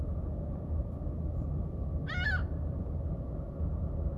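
A bird gives a single short call about halfway through: one brief note with several stacked overtones that rises and then falls in pitch. A steady low rumble runs beneath it.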